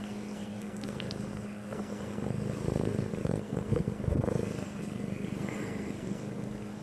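Domestic cat purring close up, a rough low rumble that grows loudest a little past halfway, with one brief thump at its peak.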